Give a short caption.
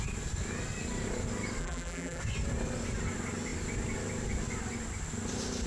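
Outdoor ambience of small birds chirping.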